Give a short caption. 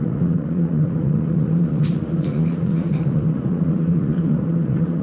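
Steady low machine hum.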